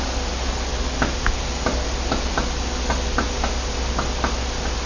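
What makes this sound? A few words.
ticking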